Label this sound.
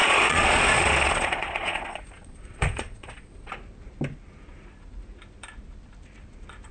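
impact wrench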